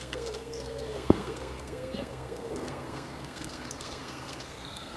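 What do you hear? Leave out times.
Several alpacas humming: a soft, almost unbroken run of short hums that bend up and down, one overlapping the next.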